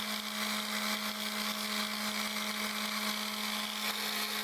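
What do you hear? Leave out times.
Electric orbital (mouse) sander running steadily with its pad pressed against a balsa wood body: a constant motor hum under an even sanding noise, without a break.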